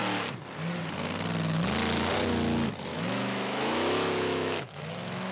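Mega mud truck's engine revving hard in repeated surges, its pitch climbing and falling, with the throttle chopped sharply three times between surges.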